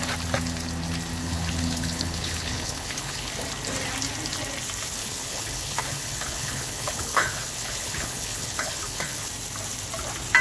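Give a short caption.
Diced pork and onions sizzling in hot fat in a nonstick frying pan, stirred with a plastic spoon that scrapes and clicks against the pan.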